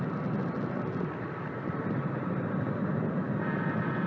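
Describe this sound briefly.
HO scale model train running along its track, heard from a camera riding on the train: a steady rumble and rattle.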